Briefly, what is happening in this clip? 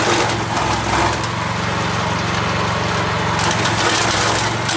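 Walk-behind brush mower's small petrol engine running steadily under load while its cutter chops through thick, dry weed stalks, with continual crackling and snapping that swells and eases in waves.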